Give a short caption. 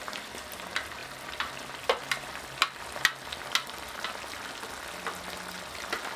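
Tomato sauce sizzling in a non-stick frying pan on a gas burner, with a plastic spoon knocking and scraping on the pan as chopped carrots and coriander are tipped in and stirred.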